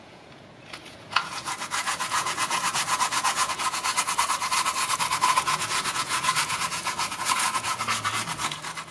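Toothbrush scrubbing the plastic teeth of a dental model in rapid back-and-forth strokes. It starts about one and a half seconds in and stops near the end.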